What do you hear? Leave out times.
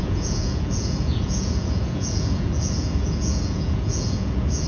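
A honey bee swarm cluster humming steadily, a dense low buzz of many bees.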